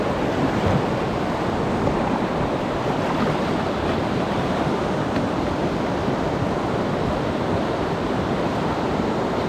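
Whitewater rapid rushing steadily, heard close up from a kayak at the water's edge.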